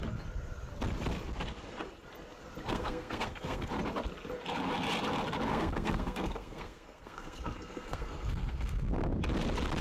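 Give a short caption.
Mountain bike riding hard down a rocky dirt trail, heard from a camera mounted on the rider: a loud, continuous rumble of wind buffeting the microphone and tyres on dirt and rock. The bike knocks and rattles repeatedly over roots, rocks and drops.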